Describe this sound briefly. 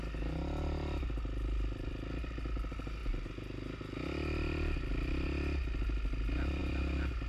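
Dirt bike engine running under way on a rough trail, recorded close to the bike, its pitch rising and falling as the throttle is worked.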